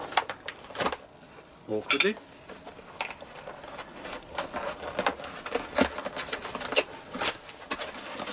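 A knife blade scraping and slicing through the security seal on a cardboard box, with many short scratches and clicks as the box is turned and handled.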